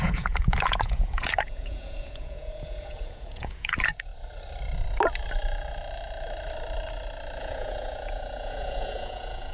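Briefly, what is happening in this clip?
Sea water sloshing against a GoPro Hero4's waterproof housing held at the surface.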